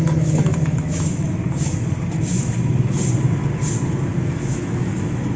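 Steady low machine rumble with a light high tick repeating roughly every two-thirds of a second.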